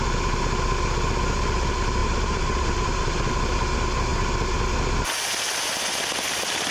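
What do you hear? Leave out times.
Helicopter turbine and rotor noise heard on board: a steady loud rushing noise.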